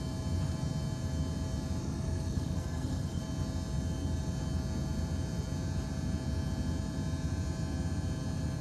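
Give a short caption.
Embraer ERJ-145's rear-mounted Rolls-Royce AE 3007 turbofan heard from inside the cabin right beside it as the jet rolls along the runway.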